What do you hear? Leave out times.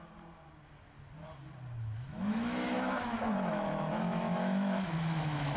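Rally cars passing one after another on a gravel special stage, each engine revving hard, with the pitch climbing and dropping repeatedly through gear changes and lifts off the throttle in the corner.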